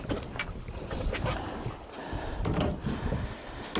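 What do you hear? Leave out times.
Wind buffeting the microphone on an open fishing boat at sea, a steady low rumble, with scattered knocks and clicks from fishing rods and gear being handled.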